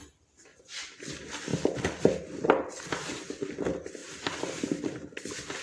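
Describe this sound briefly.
Silicone spatula stirring raw potato sticks in seasoned flour in a bowl: soft, irregular scraping and light clicking of the strips against the bowl and each other.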